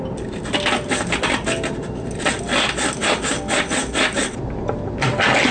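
Cucumber being grated on a hand grater: quick rasping back-and-forth strokes, about four or five a second, with a brief pause shortly before the end.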